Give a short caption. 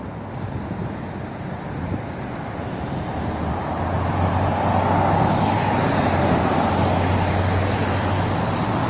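Road traffic on a wide multi-lane city avenue.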